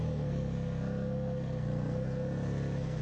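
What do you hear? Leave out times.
Four-wheeler ATV engine revving up and down over and over as the quad is driven through mud and standing water, its pitch rising and falling with the throttle, with mud and water splashing against the machine.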